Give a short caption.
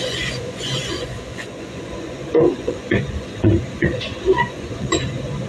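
Metal gun parts knocking and clicking as a butt stock is fitted to a 30-bore MP5-pattern gun.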